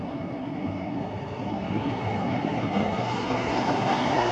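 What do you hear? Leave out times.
A vehicle drives past.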